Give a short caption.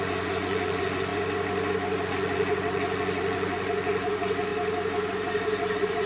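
Chevy pickup engine started and heard at the tailpipe through a newly fitted aftermarket muffler.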